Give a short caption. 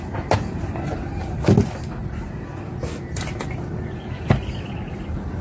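Three sharp clicks or knocks over a low steady hum.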